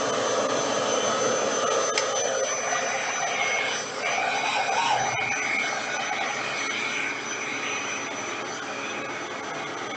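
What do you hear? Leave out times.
RevAir reverse-air hair dryer running on its low setting, its motor drawing air through the hose and wand as damp hair is pulled into the tube: a steady whirring rush with a high whistle.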